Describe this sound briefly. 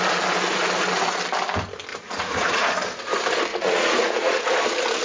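Spent 9mm brass cartridge cases being poured into a tumbler: a dense, continuous metallic clatter of many small cases.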